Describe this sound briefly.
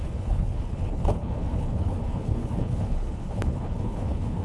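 Steady road and tyre rumble inside the cabin of a Honda N-WGN kei car cruising on an expressway, the engine itself hardly heard.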